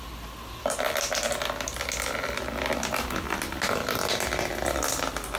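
Water poured slowly from a glass bottle into a plastic tub lined with paper towel: a dense run of small splashes and ticks that starts about a second in.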